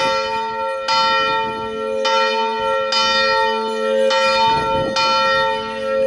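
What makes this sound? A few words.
church bell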